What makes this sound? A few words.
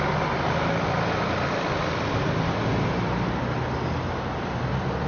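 steam train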